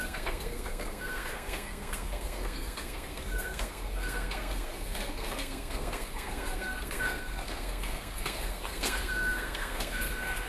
Sec., Zhongxiao E. Rd., 大安區, Taipei City - Underground street
Daan District, Taipei City, Taiwan